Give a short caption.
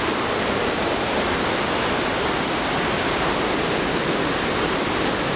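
Waterfall rushing: a loud, steady noise of falling water with no breaks.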